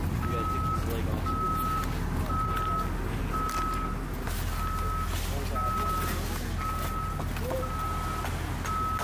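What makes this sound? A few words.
reversing beeper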